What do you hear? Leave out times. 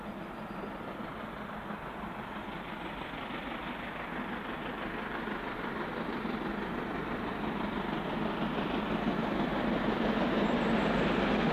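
LNER B1 class 4-6-0 steam locomotive working hard at about 65 mph with its excursion train.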